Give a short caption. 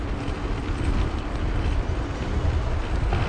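Wind rushing over the microphone with road rumble from a Zero 10X electric scooter being ridden along a road.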